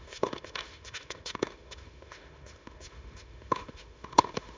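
Tennis rally on a hard court: several sharp pops of the ball hit off racket strings and bouncing on the court, coming in irregular pairs a fraction of a second to a second apart.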